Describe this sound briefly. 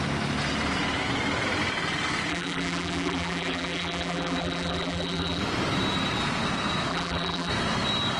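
Steady roar of busy street traffic, with vehicle horns tooting now and then.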